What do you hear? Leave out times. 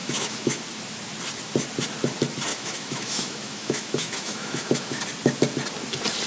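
Sharpie permanent marker writing on paper.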